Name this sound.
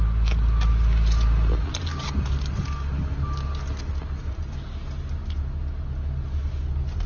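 car engine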